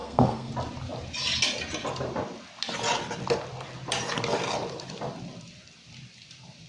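Metal spoon clinking against a steel cooking pot, several sharp clinks, while potatoes bubble in boiling water.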